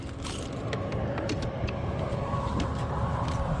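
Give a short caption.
Fishing rods knocking and clicking against each other and the carpeted deck of a bass boat as they are handled, several short knocks over a steady low rumble with a faint hum.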